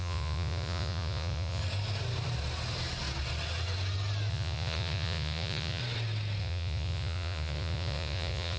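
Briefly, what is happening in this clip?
Several school bus engines running together, a loud, steady deep rumble.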